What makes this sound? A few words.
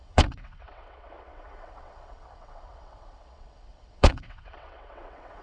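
pistol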